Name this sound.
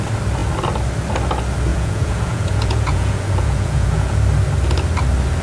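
computer clicks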